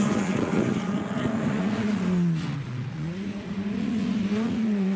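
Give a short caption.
Several small touring race cars' engines at high revs as they accelerate out of a corner together, their pitches climbing.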